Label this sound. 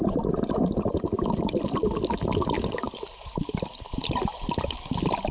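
water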